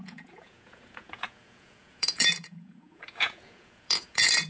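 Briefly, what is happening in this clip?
Brass .30-06 rifle casings dropped one at a time into a glass growler of acid cleaning solution.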